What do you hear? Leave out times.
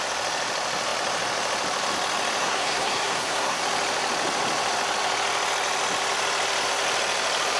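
Yanmar YT333 tractor's diesel engine running steadily as the half-crawler tractor works across the field with an implement in tow.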